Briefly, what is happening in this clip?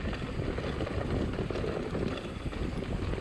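Mountain bike riding over rough ground: a steady rumble and rattle of tyres and bike, mixed with wind buffeting the microphone.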